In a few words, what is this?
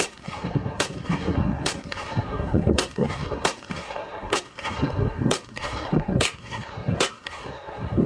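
pistol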